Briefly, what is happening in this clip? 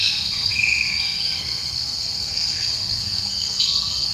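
Steady, high-pitched drone of insects, with birds chirping briefly now and then over it.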